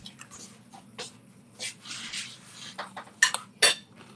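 Scattered small clinks and knocks of dishes and cutlery being handled, with a short rustle about two seconds in and two loud sharp knocks about three and a half seconds in.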